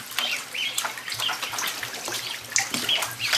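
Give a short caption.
A flock of about fifty ducklings peeping constantly and all together, a dense chorus of short high chirps.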